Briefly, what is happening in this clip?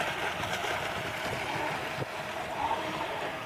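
Radio-controlled model racing boat running at speed across the water.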